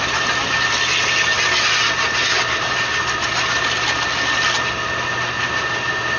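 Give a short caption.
Water spraying from a hose nozzle in several short hissing bursts, over a steady hum with a thin high-pitched whine.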